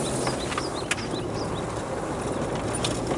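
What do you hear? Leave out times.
A car being driven, heard from inside the cabin: a steady rumble of engine and road noise with a low hum, and a few light clicks.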